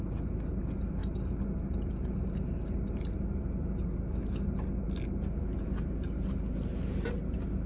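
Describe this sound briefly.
Close-up chewing and biting of a bowl of chicken, lettuce and vegetables, with scattered crisp crunches and small clicks of a fork against the fibre bowl, over a steady low hum inside a car.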